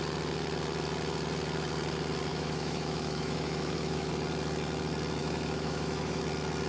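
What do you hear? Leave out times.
Unenclosed 180 kVA John Deere diesel generator set running steadily at a constant speed, loud and even.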